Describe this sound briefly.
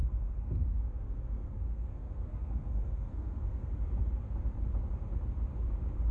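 Car driving on the road: a steady low rumble of road and engine noise.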